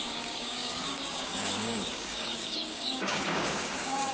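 A brooding pen of young joper chicks peeping, a continuous chorus of short falling chirps. About three seconds in, a brief loud rustle cuts across it.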